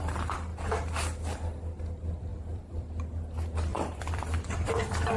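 Footsteps crunching and knocking over litter and debris, a handful of irregular steps, with a low steady hum underneath.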